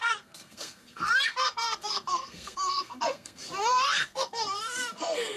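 Young child laughing hard in several high-pitched bursts with short breaks between them.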